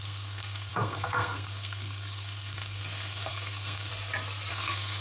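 Chopped red onion, garlic and red peppers sizzling in olive oil in a stainless steel saucepan while being stirred with a wooden spoon, with small clicks and scrapes of the spoon against the pan. Two sharp knocks come about a second in, the loudest sounds here.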